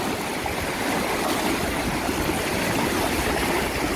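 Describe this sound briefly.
Small sea waves lapping and washing against shoreline rocks.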